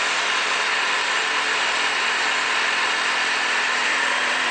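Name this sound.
vacuum cleaner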